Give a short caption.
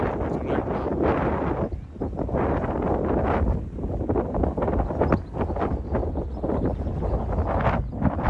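Strong gusting wind buffeting a phone microphone: loud, uneven rumbling that surges and dips from gust to gust.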